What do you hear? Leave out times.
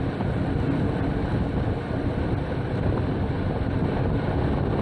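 Wind rushing and buffeting over a bike-mounted camera's microphone while riding at about 28 mph, a steady loud rumble with no let-up.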